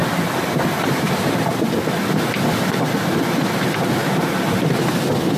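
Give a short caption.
Automatic car wash: a steady rush of water spraying on a car's body, with many scattered spatters and knocks.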